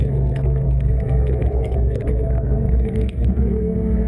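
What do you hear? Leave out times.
Twin Yanmar boat drives with their propellers turning, heard underwater: a loud steady drone of engine and propeller noise over the hiss and crackle of churning bubbles.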